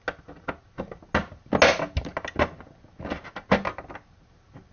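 Plastic case of a TiVo Edge being pried open with a plastic spudger: a series of irregular clicks, taps and scrapes as the clips give, with the loudest sharp snap just under two seconds in.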